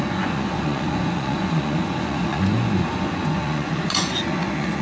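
Steady low machine hum, with a single light clink about four seconds in.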